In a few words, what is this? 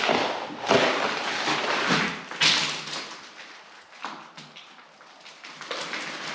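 footsteps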